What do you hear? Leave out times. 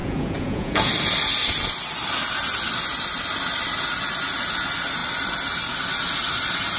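A 100-amp plasma torch on a SteelTailor Legend B52 CNC table cutting 20 mm steel plate.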